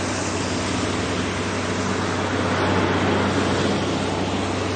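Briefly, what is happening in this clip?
DE10 diesel-hydraulic locomotive with its V12 diesel engine running with a steady low drone as it hauls three coaches past.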